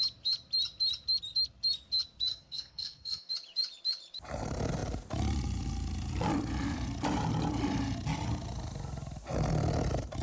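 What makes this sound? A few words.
animals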